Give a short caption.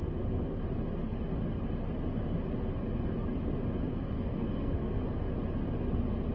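Steady low rumble and hiss heard inside a car's cabin, even throughout, with no clear motor whine standing out.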